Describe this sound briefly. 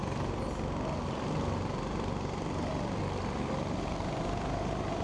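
Go-kart engine running at race pace, its pitch climbing and falling again and again as the kart accelerates out of corners and slows into them.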